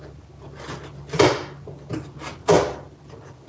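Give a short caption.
A nail slitting the packing tape on a cardboard box.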